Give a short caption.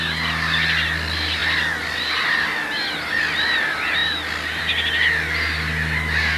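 Black-headed gull colony calling: a continuous chorus of many overlapping harsh, short calls.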